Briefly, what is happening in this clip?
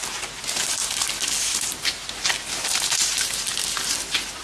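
Pink slime being pulled and stretched by hand, giving irregular sticky crackles and clicks.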